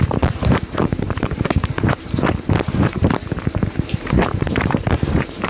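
Water from the spray arms of a Miele G 2225 SCi dishwasher splashing against the racks in uneven surges several times a second, heard from inside the wash chamber during a wash cycle.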